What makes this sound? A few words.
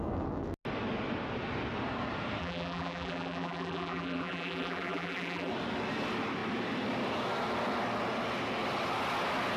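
jet aircraft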